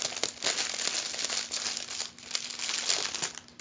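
A lipstick's clear plastic wrapper crinkling in the hands as it is unwrapped, in quick irregular clusters of crackles that thin out and die away near the end.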